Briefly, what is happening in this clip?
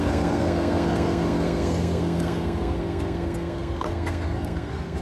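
Steady low mechanical hum of several tones.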